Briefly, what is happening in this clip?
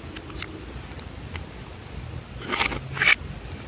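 Metal scissors snipping the tips off lipsticks, with short sharp clicks from handling the plastic lipstick tubes and caps. The clicks come one at a time, scattered.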